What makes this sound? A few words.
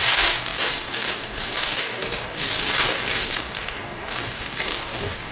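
foil wrapper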